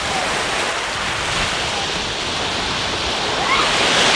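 Gentle surf: low waves breaking on a sandy beach and washing up the shore, the wash growing louder about three and a half seconds in.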